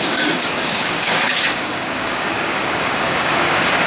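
Light rail vehicle standing at the platform: a few short hisses in the first two seconds, then a steady running noise that slowly grows louder.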